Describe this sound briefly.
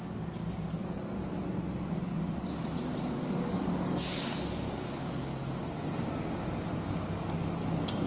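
Steady low engine rumble of vehicles running, with a wavering hum.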